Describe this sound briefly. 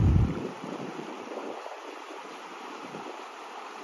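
Water rushing steadily down the stepped stone channel of a herring run and past a water wheel.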